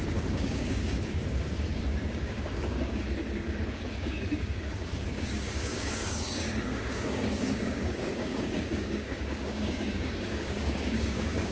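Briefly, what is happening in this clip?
Freight cars rolling past on steel rails: a steady, loud rumble and rattle of wheels and car bodies.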